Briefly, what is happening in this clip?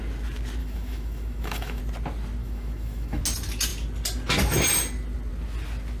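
Small metal clinks and clatter of tools or parts being handled on a workbench.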